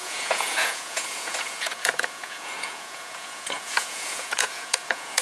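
Scattered sharp plastic clicks and ticks from a SATA cable connector being pulled off the logic-board port and handled inside the computer case. There is a single click about one and a half seconds in, another about three and a half seconds in, and a quicker run of clicks near the end.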